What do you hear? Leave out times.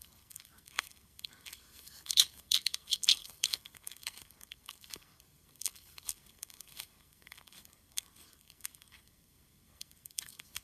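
Dog gnawing a bone, its teeth making irregular crunches and clicks, with two louder spells of crunching.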